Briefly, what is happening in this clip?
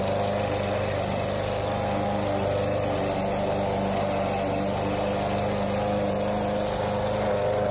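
Gasoline walk-behind rotary lawn mower engine running at a steady speed while mowing grass.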